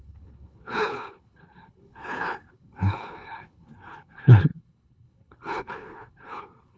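A person's heavy, gasping breaths, about one a second, with a short low thud about four seconds in.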